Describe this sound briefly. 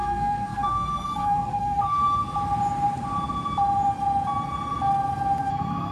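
Emergency vehicle siren passing close in traffic.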